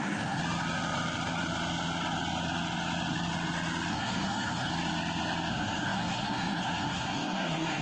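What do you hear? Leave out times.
Diesel engines of two tractors, a Massey Ferguson 1035 and a Mahindra 575 DI, running steadily under heavy load as they pull against each other. The pitch stays constant throughout.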